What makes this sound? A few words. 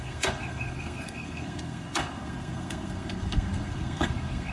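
knocking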